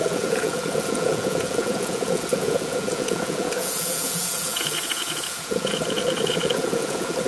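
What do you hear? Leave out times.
Scuba diver's regulator breathing underwater.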